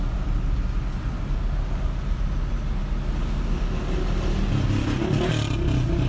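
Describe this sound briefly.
Car engine idling, heard from inside the cabin while stopped in traffic, with the rumble of surrounding traffic.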